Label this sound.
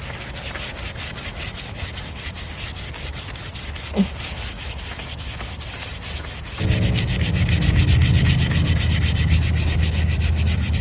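sandpaper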